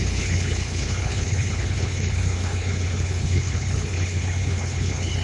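Car engine idling, a steady low rumble heard from inside the cabin. A short high-pitched beep sounds about five seconds in.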